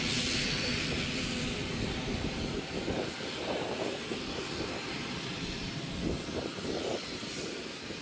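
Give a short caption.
ATR 72-500 turboprop's two Pratt & Whitney PW127 engines running at taxi power: a steady propeller drone with a high turbine whine.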